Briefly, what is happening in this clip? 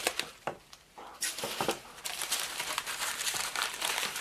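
Sheets of grey packing paper rustling and crinkling as they are handled and unfolded.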